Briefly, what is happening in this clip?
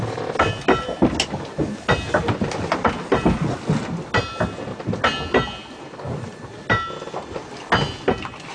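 Indistinct voices, with frequent irregular knocks and clatter of scuba gear, tanks and fittings, being handled on a dive boat's deck.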